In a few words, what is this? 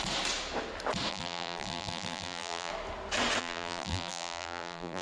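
airsoft gun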